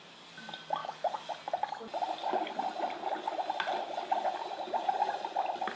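Wooden spoon stirring water in a plastic Magic Mixies toy cauldron: quick, continuous scraping and sloshing that starts about half a second in and stops near the end.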